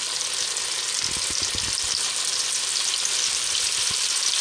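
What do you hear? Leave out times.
Flour-battered bluegill pieces frying in a skillet of hot oil: a steady crackling sizzle that grows louder as more pieces go in, the oil running a bit hot.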